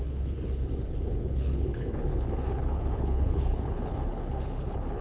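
Steady low rumble and hum with a faint hiss above it: background noise of a quiet room, with no distinct event.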